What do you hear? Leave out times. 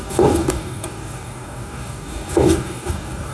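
Chinese cleaver slicing through a skin-on fish fillet and striking a plastic cutting board.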